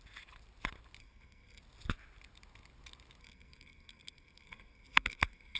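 Car pushing through deep snow, heard muffled: a low rumble with a handful of sharp knocks of snow striking the body and camera, the loudest two close together near the end.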